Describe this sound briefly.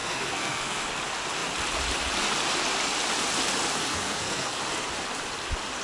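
Sea surf washing onto a stony beach.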